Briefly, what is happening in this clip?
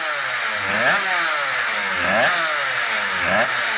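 Rotax 125 racing motorcycle's two-stroke engine running at a steady speed.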